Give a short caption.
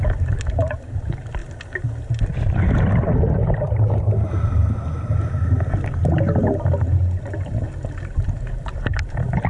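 Water rushing and gurgling around an underwater camera housing, heard as a steady low rumble.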